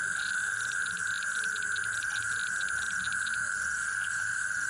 Trom Residence, Ghana - Swamp Chorus, Trom, Ghana.
Binaural Swamp Chorus recorded in a suburb of Koforidua, Ghana in September, 2021.
In the Soundscape:
Human voices in the background.
Unidentified species of toads and frogs in distinctive immersive fields.
The space has reverberant qualities.
Field Recording Gear: Soundman OKM Binaural set with XLR Adapter, ZOOM F4 Field Recorder.
Eastern Region, Ghana, 8 September 2021, ~21:00